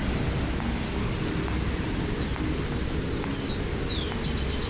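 Birds calling over a steady low rushing background: a falling whistle and then a quick run of repeated high notes near the end. A faint tick repeats about once a second.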